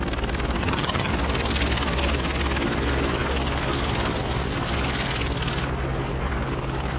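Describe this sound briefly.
Helicopter running close by: a loud, steady rotor and turbine noise with a low hum underneath.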